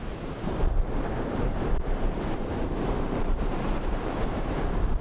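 Wind buffeting the microphone with a steady rumble, over the continuous wash of surf on a beach.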